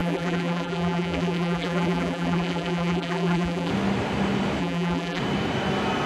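E7 series Shinkansen train standing at the platform with its onboard equipment running: a steady mechanical noise with a low hum that pulses on and off in an even rhythm.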